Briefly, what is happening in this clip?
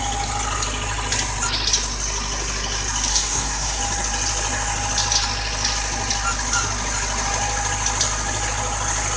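Zetor 7745 tractor's diesel engine running steadily under load, pulling a three-furrow reversible plough through the soil, with a steady hiss and scattered faint clicks over it.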